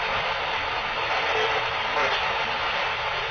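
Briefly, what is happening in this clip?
Loud, steady static-like hiss from a heavily amplified ghost-hunting audio recording, in which the investigators caption a spirit voice saying 'help me' and 'Chris'.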